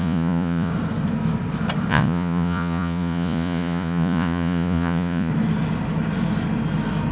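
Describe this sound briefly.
JCB 3DX backhoe loader's diesel engine running steadily under digging load as the backhoe arm works a trench.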